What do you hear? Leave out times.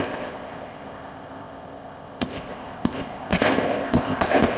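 Pyro Demon 500-gram repeater cake firing. Sharp shot reports come in clusters with short lulls between them, and each trails off into crackling stars.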